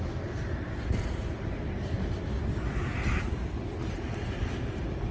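Wind buffeting the microphone outdoors, a steady low rumble, with a single brief thump about a second in.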